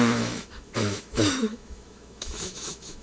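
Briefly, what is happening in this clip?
Baby blowing raspberries, buzzing her lips to make spit-filled 'fart noises'.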